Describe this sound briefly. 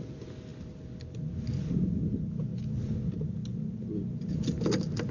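Wind buffeting the camera microphone on an open boat deck.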